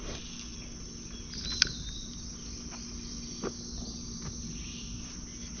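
Steady high-pitched chorus of summer insects, with a steady low hum under it and a couple of sharp clicks about one and a half and three and a half seconds in.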